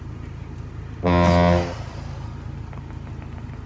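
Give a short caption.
A fan running with a steady low hum, so loud.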